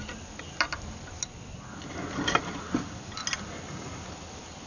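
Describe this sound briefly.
A rusty metal cleaver being handled in a steel bench vise.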